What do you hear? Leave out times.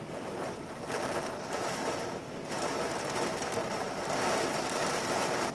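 Heavy hurricane rain and wind lashing against a window pane, heard from inside.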